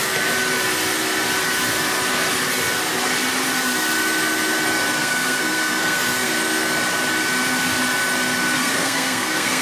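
Wet-extraction carpet cleaner's suction motor running steadily as its hose hand tool is drawn over damp carpet, sucking the water back out, with a thin steady whine over the rush of air.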